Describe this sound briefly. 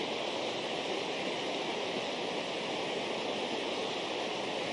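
Storm-swollen river rushing in whitewater cascades over rocks and debris: a steady, even rush of water.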